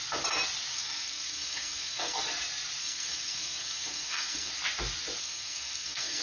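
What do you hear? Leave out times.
Steady sizzle of chopped onion frying in a pan, with a few sharp taps of a knife on a cutting board as slightly frozen pork sausages are sliced into small pieces.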